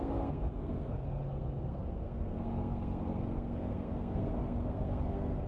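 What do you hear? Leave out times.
Triumph Tiger 1200's three-cylinder engine and exhaust pulling hard through the gears.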